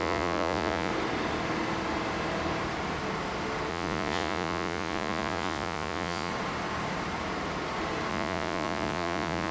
zurich main station, building site - zurich main station, reparation works
platform and railtrack being renovated. machines, workers etc. recorded june 16, 2008. - project: "hasenbrot - a private sound diary"
Zurich, Switzerland